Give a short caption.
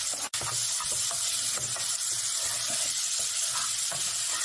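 Diced potatoes and grated carrot sizzling in butter in a pot, with a wooden spoon stirring and scraping in short repeated strokes.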